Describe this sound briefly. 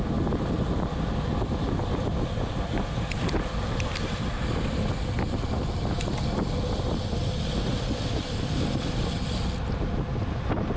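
Wind rushing over the microphone on a fast downhill road descent: a loud, steady, unbroken rush.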